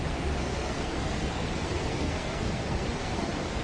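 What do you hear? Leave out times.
River water rushing through the open gates of a weir and churning over the rapids below, a steady, unbroken roar of white water.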